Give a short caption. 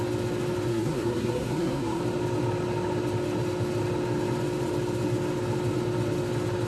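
Lathe motor running steadily at speed, spinning a resin pen blank, with a steady hum and a strong constant tone.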